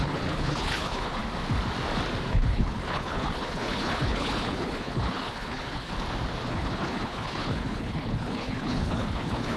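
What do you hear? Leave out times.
Waves breaking and wind buffeting the microphone.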